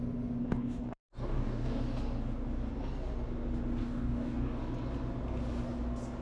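Steady hum of a hotel room's through-wall air conditioner running: one constant low tone over a fan's steady noise. It cuts out for a split second just after a second in.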